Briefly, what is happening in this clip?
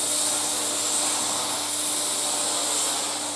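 1987 Electrolux Z2020 cylinder vacuum cleaner starting up at its maximum power setting and running steadily.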